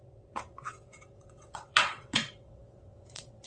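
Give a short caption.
Clear slime being squeezed and stretched by hand, giving sticky crackles and pops.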